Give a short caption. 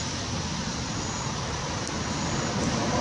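Steady low rumble of outdoor background noise, without any distinct event.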